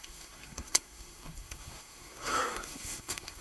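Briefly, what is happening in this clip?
Handling noise from a camera and chest-pack gear being moved around inside a ground blind: a string of sharp separate clicks and knocks.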